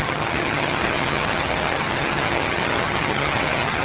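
Heavy rain pouring down, a steady, even hiss with no let-up.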